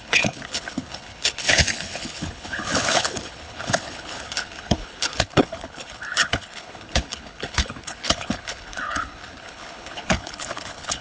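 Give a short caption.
A hand knife chopping cassava tubers off the root stump: many single sharp chops at irregular intervals, with the scrape and rustle of roots and dry soil being pulled apart.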